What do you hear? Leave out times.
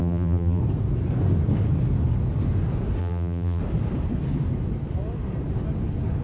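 CSX intermodal freight train's double-stack container cars rolling past at speed, a steady low rumble of wheels on rail.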